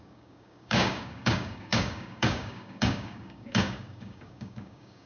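Cast iron skillet knocking on a glass-ceramic stovetop as dough is pressed down into it by hand: six sharp knocks about half a second apart, each ringing briefly, then two fainter ones near the end.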